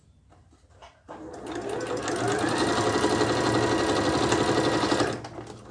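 Sewing machine stitching a seam through fabric scraps. It starts about a second in, speeds up over about a second to a steady run, and stops near the end.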